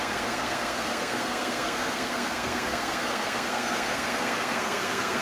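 Portable blower fans running at a steady speed: a constant, even rush of air.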